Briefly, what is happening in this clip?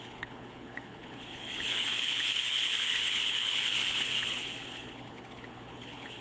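Two homemade rain sticks, made from discarded materials, tipped end over end again and again.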